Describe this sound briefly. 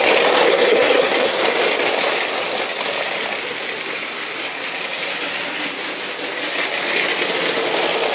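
Lego toy train running on its plastic track.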